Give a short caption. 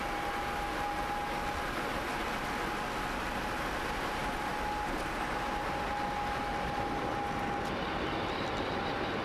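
Steady road and tyre noise of a car travelling at highway speed on an interstate, with a thin steady whine running through it.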